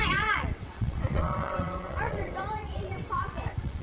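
Children's high-pitched voices, opening with a quavering call near the start and chattering after it.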